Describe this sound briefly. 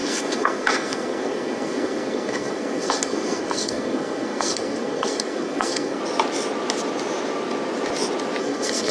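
Kitchen knife cutting cheddar cheese into small cubes on a wooden cutting board: light, irregular taps of the blade on the wood.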